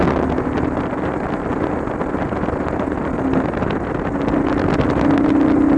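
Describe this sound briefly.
Wind rushing over the microphone while riding a cruiser motorcycle at steady road speed, with the engine's steady running note underneath.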